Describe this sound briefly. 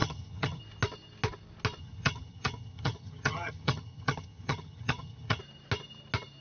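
A basketball dribbled hard on asphalt.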